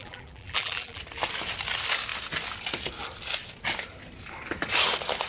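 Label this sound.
footsteps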